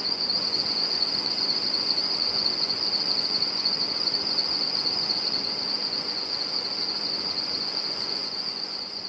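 Large wall-mounted exhaust fan of a lacquering workshop's paint room running: a steady rushing with a constant high-pitched whine over it.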